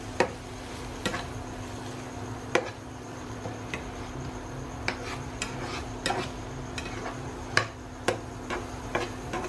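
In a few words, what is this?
spatula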